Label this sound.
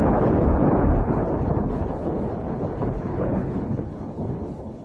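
thunderstorm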